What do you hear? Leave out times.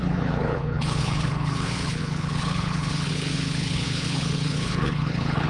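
Small-engine pressure washer running steadily, with the hiss of its water jet spraying on a Jeep's engine bay and front end.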